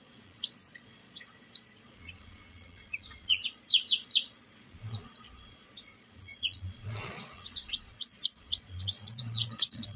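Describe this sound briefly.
Week-old bantam chicks peeping.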